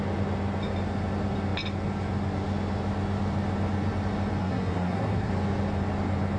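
Steady low background hum with an even hiss, with one light metallic click about two seconds in as steel bearing-housing parts are handled.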